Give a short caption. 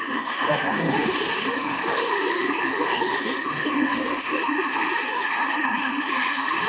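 Shallow stream running steadily over gravel and stones.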